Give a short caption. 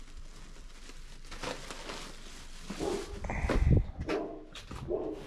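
Plastic grocery bags crinkling and rustling as they are lifted out of an insulated delivery bag, while a dog barks at intervals.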